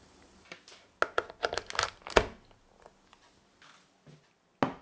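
A spatula scraping crispy fried diced chorizo into a small ceramic bowl, with a run of sharp clicks and clinks as it taps against the bowl. Near the end comes a single knock as a saucepan is set down on a wooden cutting board.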